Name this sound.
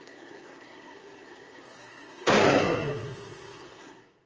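hydraulic press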